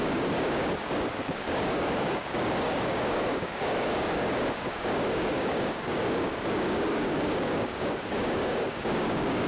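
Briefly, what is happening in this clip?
Skydiving freefall wind rushing over the camera's microphone at over 100 mph: a loud, continuous rush of air, buffeted by many quick, irregular dips.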